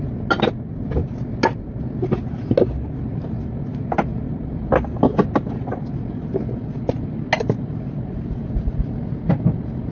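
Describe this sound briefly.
Decorations and a canister being set back down on a granite kitchen countertop.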